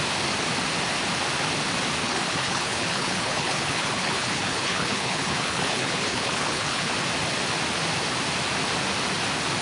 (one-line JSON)
{"title": "茅埔坑溪, 埔里鎮桃米里 - The sound of water streams", "date": "2015-08-10 20:28:00", "description": "The sound of water streams, Insects sounds, Small village night\nZoom H2n MS+ XY", "latitude": "23.94", "longitude": "120.94", "altitude": "491", "timezone": "Asia/Taipei"}